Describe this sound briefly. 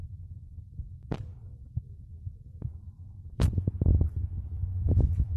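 Car engine idling, heard as a low, steady throb close to the open engine bay.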